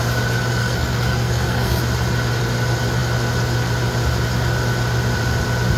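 Steady low electrical hum with an even hiss and a faint, steady high-pitched tone, unchanging throughout, with no distinct knocks or calls.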